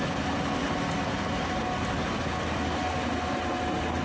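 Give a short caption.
Heavy diesel earthmoving machinery running under load: a steady engine drone over a dense mechanical rumble.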